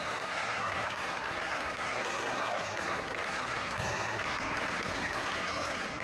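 Scattered applause and a hum of voices in a large, sparsely filled sports hall, with a few sharp knocks.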